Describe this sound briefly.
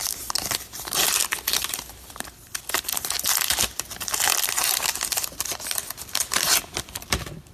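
A foil trading-card pack wrapper being torn open and crinkled by hand, in repeated crackling tears.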